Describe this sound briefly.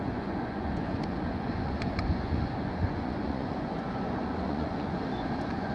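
Bulleid Merchant Navy class steam locomotive 35028 Clan Line drifting slowly in with its train: a steady low rumble that grows slightly louder as it approaches, with a few sharp clicks.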